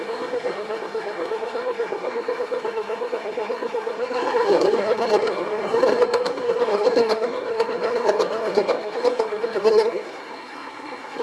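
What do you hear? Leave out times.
Sieg mini lathe running with a steady pitched hum while a parting tool is fed into the spinning eccentric sheave to cut its raised rim.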